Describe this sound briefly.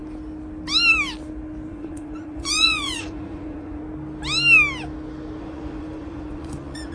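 Three-week-old British Shorthair kittens mewing.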